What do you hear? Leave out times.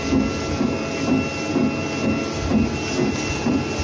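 A3 UV flatbed printer running a print job.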